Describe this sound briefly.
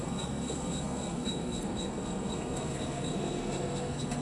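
The air-cooled flat-four engine of a 1977 Volkswagen Type 2 campervan running steadily as it drives at low speed, with a low drone and road noise. A faint, evenly spaced ticking runs along with it.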